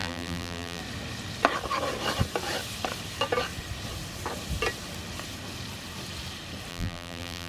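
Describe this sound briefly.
Clams and garlic sizzling steadily in oil in a frying pan.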